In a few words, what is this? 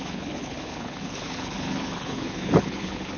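outboard motor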